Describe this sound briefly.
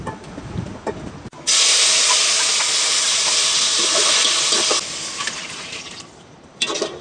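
Kitchen utensil sounds.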